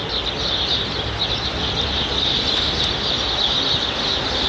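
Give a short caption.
Outdoor ambience dominated by a steady chorus of small birds chirping.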